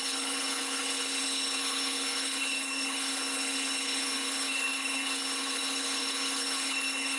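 Table saw running at a steady pitch while the sides of a small wooden hexagon are cut on a sled. Near the end the saw is switched off and its pitch falls as the blade winds down.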